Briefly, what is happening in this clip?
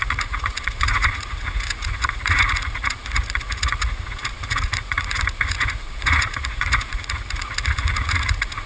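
Wind buffeting the microphone of a bike-mounted action camera over the rolling crunch and rattle of a mountain bike's tyres on a grassy, stony trail, a continuous low rumble with irregular clicks and crackle.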